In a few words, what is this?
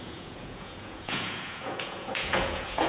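hammer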